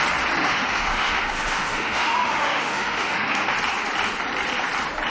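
Applause from members of parliament in a large plenary chamber: steady clapping that eases off slightly toward the end.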